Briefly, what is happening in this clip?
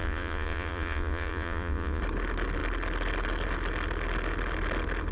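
A light aircraft's engine and propeller running steadily at high power through the takeoff roll and climb-out, heard loud and droning from inside the cockpit, with air rushing past the canopy.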